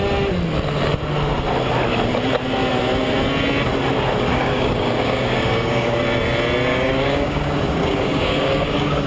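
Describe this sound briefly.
BMB KF2 125 cc two-stroke kart engine heard onboard at racing speed, its pitch climbing steadily on the straights and dropping sharply several times as the driver lifts and brakes for corners.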